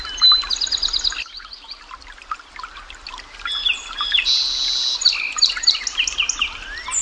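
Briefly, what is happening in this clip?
A looped birdsong ambience: several birds chirping and trilling over a steady background hiss.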